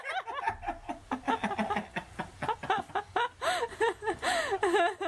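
People laughing hard: a fast run of short, high-pitched laughs that tails off into one falling note near the end.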